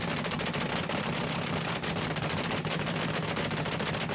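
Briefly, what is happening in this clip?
Supercharged front-engine dragster's engine running steadily through open zoomie headers: a loud, dense, rapid crackling exhaust note. It is fuelled without nitro.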